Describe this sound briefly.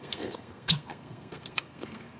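A person biting and chewing food, with irregular sharp clicks and clinks of cutlery and dishes.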